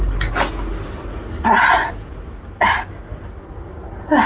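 A person's breathy gasps and sniffs, three short bursts with the first the loudest, as a runny nose from very spicy food is wiped into a tissue.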